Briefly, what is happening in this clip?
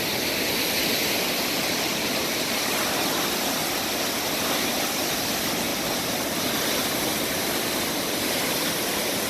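Floodwater released from a dam's outlet works: turbulent whitewater churning below the concrete outlet makes a steady, unbroken rush. This is a heavy release, with the lake 15 ft above normal.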